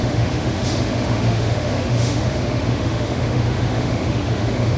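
Steady low droning hum of something running continuously, with two faint brief high ticks about one and two seconds in.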